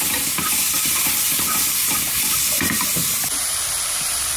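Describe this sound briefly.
Food sizzling as it fries in a pan, with stirring.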